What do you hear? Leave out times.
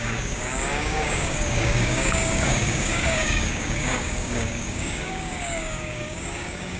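Blade 130X micro RC helicopter in flight, its AEO Hummingbird 8000 kV brushless main motor and rotor giving a high whine with a lower tone beneath, both wavering up and down in pitch as it manoeuvres.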